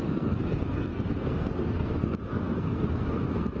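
Motorcycle engine running steadily at road speed, mixed with heavy wind rush on the rider's microphone.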